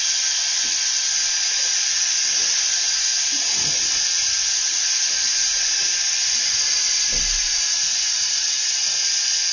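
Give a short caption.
Electric fishing reel's motor running with a steady whir as it winds in line.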